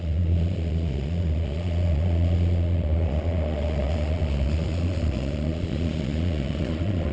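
A steady low rumble with a faint higher hum above it, unchanging throughout.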